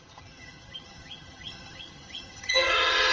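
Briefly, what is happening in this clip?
Diesel freight train led by Maryland Midland GP38-3 locomotives sounding its horn in the grade-crossing pattern: long, long, short, long. After the last blast the locomotives' engines grow louder as they approach, with a bell ringing at a steady beat.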